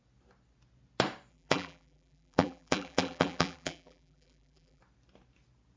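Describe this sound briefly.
Sharp metal-on-metal taps and clicks in six short runs of quick strikes with pauses between. The strikes come from a screwdriver and locking pliers working the keyboard rivets out of a 2015 MacBook Pro's aluminium top case.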